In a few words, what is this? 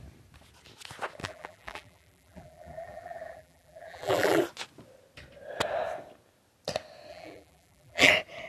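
handling noise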